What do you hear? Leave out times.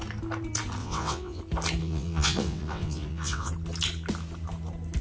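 Close-up mouth sounds of someone biting and chewing barbecued chicken leg meat pulled off the bone, with many small crisp clicks and crunches spread through the chewing.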